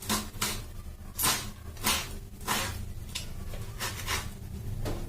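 Kitchen knife slicing through a tomato onto a wooden chopping board: a series of light knife taps, about ten strokes at roughly two a second.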